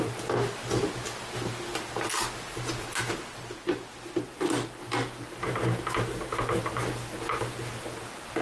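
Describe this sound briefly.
Irregular light clicks and taps of a Phillips screwdriver backing screws out of a plastic radio-telephone case, with the case knocking now and then as it is turned and handled.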